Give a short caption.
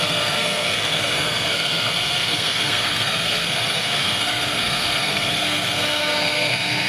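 CNC router spindle running with a steady high whine as its bit carves a 3D relief into a 70 mm-thick wooden door.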